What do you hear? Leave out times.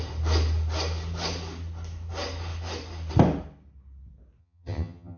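Hand meat saw cutting through lamb bone.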